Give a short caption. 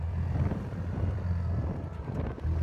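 Side-by-side utility vehicle's engine running steadily as it drives over a rough grassy field, with scattered knocks and rattles from the bumps.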